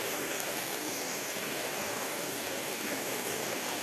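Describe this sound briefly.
A steady rushing noise, like running water or wind on the microphone, with faint murmured voices of a gathered crowd underneath.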